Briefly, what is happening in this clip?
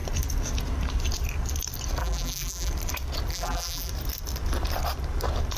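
Large red shrimp being peeled and eaten close to the microphone: the shells crackle and tear under the fingers, with sucking and chewing. A steady low hum runs underneath.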